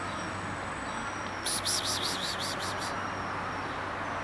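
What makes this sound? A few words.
bird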